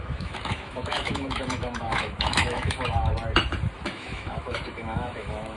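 Metal fork clinking and scraping on a plate while eating, with a few sharp clinks about two and a half and three and a half seconds in.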